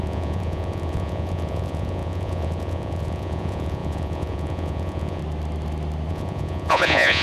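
Cessna 172's piston engine and propeller droning steadily in cruise, heard inside the cabin as a constant low hum.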